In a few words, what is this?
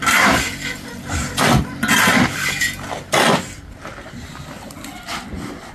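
scraping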